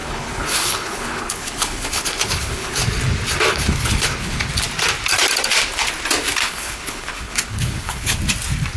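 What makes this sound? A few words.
fascia trim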